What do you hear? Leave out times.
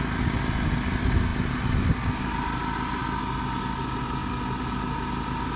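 Mercedes M111 inline-four petrol engine idling under the open bonnet.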